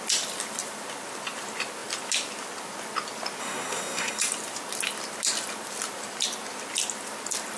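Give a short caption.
Metal fork clinking and tapping against a glass bowl while scooping fried rice: irregular sharp clicks, a few much louder than the rest, over a faint steady hiss.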